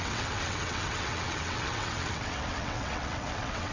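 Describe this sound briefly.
Kamov Ka-52 attack helicopter running: a steady low throb from its turbine engines and coaxial rotors.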